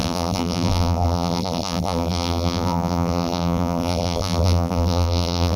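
Razor scraping through lathered stubble in a series of short, faint scratchy strokes.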